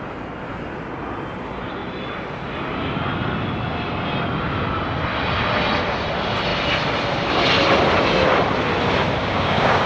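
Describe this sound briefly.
Boeing 777F freighter's twin GE90 turbofan engines passing low on final approach.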